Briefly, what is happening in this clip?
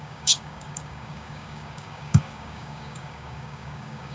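Small plastic LEGO-compatible bricks clicking as they are pressed and snapped together by hand. About a dozen sharp clicks come at irregular intervals.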